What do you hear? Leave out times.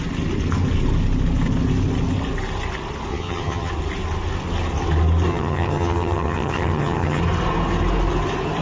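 Several small jets of a ground-level plaza fountain spouting from floor nozzles and splashing onto wet paving: a steady rush and patter of falling water.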